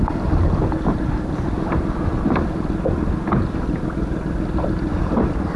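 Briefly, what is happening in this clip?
Wind buffeting the microphone over water lapping against an inflatable boat, with scattered light taps and clicks.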